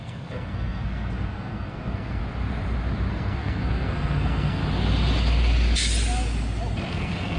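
Road traffic with a heavy vehicle's low engine noise building, then a sharp air-brake hiss about five and a half seconds in that cuts off about a second later.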